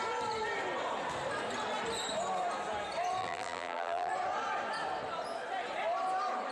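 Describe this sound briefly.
A basketball dribbled on a hardwood gym floor during live play, over unintelligible shouting voices from players and crowd that echo through the hall.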